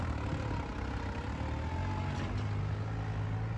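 New Holland 3630 tractor's diesel engine running under load as it pulls a disc harrow through sandy soil. Its steady low note wavers briefly at the start and then holds.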